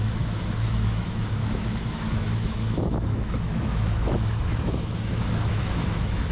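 Boat engine running steadily with a deep, even hum, with wind noise on the microphone.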